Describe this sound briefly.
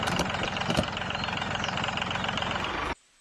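A tractor engine running steadily. It cuts out abruptly a few times.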